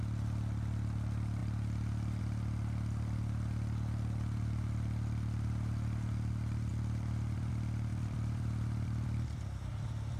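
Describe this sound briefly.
Kawasaki W800 Street's air-cooled parallel-twin engine running through its stock exhaust at a steady cruise.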